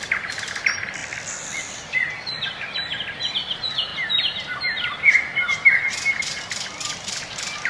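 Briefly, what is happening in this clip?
Songbirds singing.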